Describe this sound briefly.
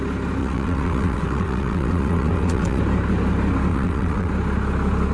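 1988 Ford L700's 12-valve Cummins diesel idling steadily.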